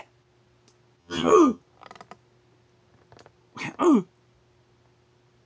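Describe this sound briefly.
A man voicing an action-figure fight by mouth: three short high cries that fall steeply in pitch, mixed with hissing, breathy bursts for the blows.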